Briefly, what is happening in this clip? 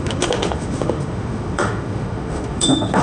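Scattered light clicks and knocks of the metal and plastic parts of a Leverpresso manual lever espresso maker being handled, assembled and set down on a wooden table.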